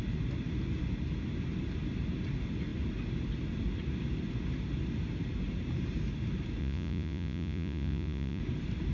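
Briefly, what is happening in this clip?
Steady low rumble of an Airbus A321's cabin on descent, engine and airflow noise heard from a seat behind the wing, with a faint steady whine above it.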